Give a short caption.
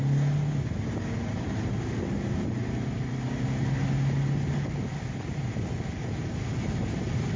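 Car engine and road noise heard from inside the cabin as the car pulls away and accelerates.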